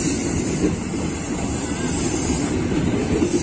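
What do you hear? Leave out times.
Ex-Tokyo Metro 6000 series electric commuter train running past close by.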